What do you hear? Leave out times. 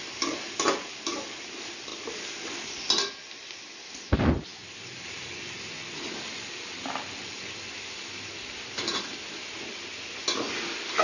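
Vegetables sizzling in hot oil in a large aluminium pot while a spoon stirs them, scraping and clicking against the pot's sides.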